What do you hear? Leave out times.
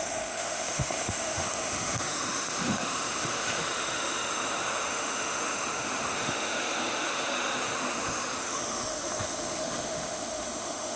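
Fidget spinner's ball bearing whirring as it spins: a steady, hissy whir with a few faint tones that slowly fades and sinks a little in pitch as the spinner slows.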